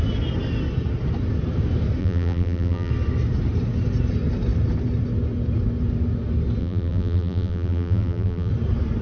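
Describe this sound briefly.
Heavy truck driving at speed on a highway, heard from inside the cab: a loud, steady low rumble of the diesel engine and road noise.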